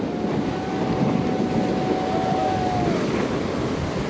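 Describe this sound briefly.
Heavy ocean surf rushing and breaking, with wind buffeting the microphone. A few short held tones sit above it.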